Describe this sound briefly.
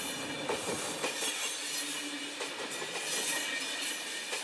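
A ČD Railjet passenger train passes close by, its coaches clattering over the rail joints with wheels squealing on the curve, pushed by a ČD class 1216 Taurus electric locomotive at the rear.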